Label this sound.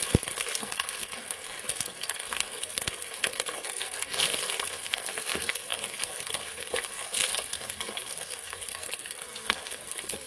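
frying food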